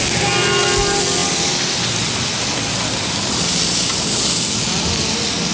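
Polish sausages sizzling over an open flame on a hot grill, a steady hiss.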